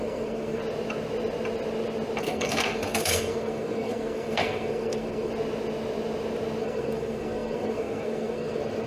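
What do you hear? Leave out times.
Steel tools and a piece of steel angle handled on a steel workbench: a few light metal clinks and knocks scattered through.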